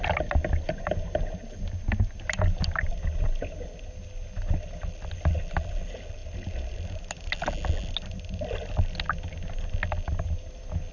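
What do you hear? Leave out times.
Muffled underwater sound picked up by a camera held below the surface: a low rumbling wash of moving water with scattered knocks and clicks, over a faint steady hum.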